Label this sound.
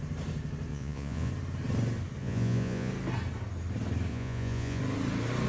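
UTV engine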